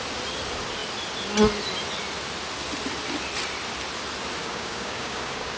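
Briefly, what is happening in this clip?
Honeybees buzzing steadily around an open hive.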